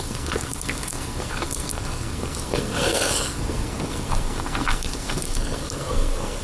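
A person slurping and chewing thick, chewy wide glass noodles, with a longer wet slurp about three seconds in and small mouth clicks between.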